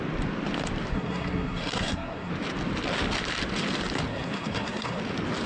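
A cardboard parcel being opened by hand: packing tape ripped and cardboard flaps pulled apart in a series of short, sharp tearing and crackling sounds, with a longer stretch of rustling a little past two and a half seconds in.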